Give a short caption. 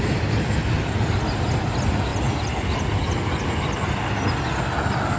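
Train rumbling steadily, slowly fading as it moves away.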